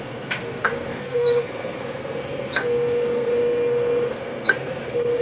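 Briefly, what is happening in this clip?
Sip-and-puff operated environmental control unit (Scanning Directory II) working the light switching.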